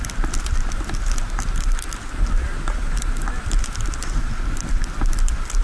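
Skis and boots shuffling on packed snow: faint scattered clicks and crunches, with a short burst of louder rushing noise at the start.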